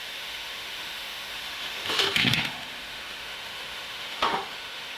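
Oil and spice paste frying in a metal wok: a steady sizzling hiss. A louder surge comes about two seconds in and a brief one near the end.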